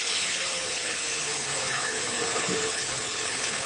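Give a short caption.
Angle grinder with a thin cut-off disc running steadily while it cuts through grade 202 stainless steel sheet.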